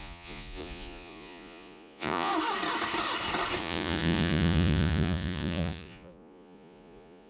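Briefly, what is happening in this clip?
A 1970 Datsun L16 four-cylinder engine is cranked on its starter and catches in two loud bursts.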